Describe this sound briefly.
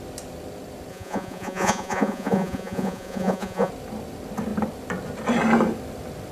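Irregular clicks, taps and knocks of small parts being handled on a wooden workbench: a hex screwdriver driving screws that fix ball screw bearing blocks to end plates, with screws and tools picked up and set down. A faint steady hum sits underneath.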